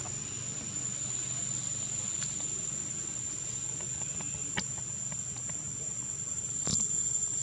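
Steady, high-pitched drone of insects, one unbroken tone, with a few faint clicks about four and a half and six and a half seconds in.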